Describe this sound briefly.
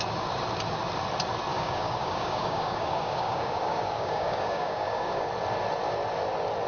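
Cockpit noise of a Cessna 208B Grand Caravan's single Pratt & Whitney Canada PT6 turboprop engine and propeller, running steadily.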